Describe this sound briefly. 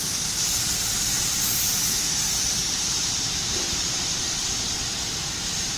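Steady hissing run of a double-side wood router machine and its extraction, spinning at an even pitch with no cutting strokes.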